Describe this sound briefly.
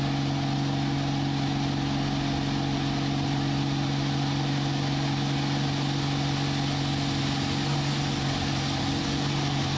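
Aerobatic plane's piston engine and propeller running with a steady drone, heard from inside the cockpit over rushing air noise.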